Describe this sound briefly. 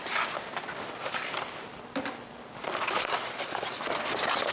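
Crackly rustling of a sheet of vinyl tint film on its paper liner being handled and flexed.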